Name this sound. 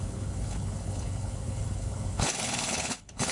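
impact wrench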